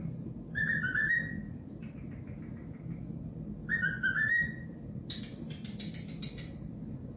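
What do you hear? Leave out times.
Cockatiel whistling.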